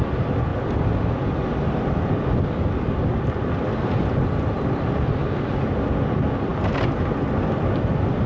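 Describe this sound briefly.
Steady wind rushing over the microphone with rolling road rumble while riding along a paved cycle path.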